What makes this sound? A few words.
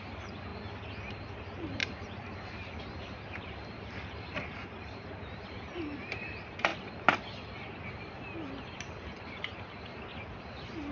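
outdoor ambience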